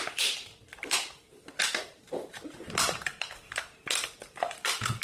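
Clear plastic wrapping crinkling and crackling in a series of short, sharp bursts as it is pulled off a tub of slime.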